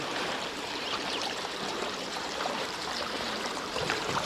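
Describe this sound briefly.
Shallow stream trickling and babbling over rocks, a steady light water sound.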